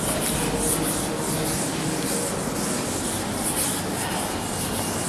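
Handheld board eraser rubbing over a chalkboard in quick, repeated back-and-forth strokes, wiping off chalk writing.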